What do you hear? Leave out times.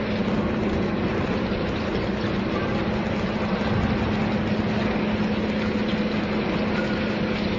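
SHANYI CNC three-axis gantry milling machine's cutter milling a steel plate under flood coolant: a steady cutting and spraying noise.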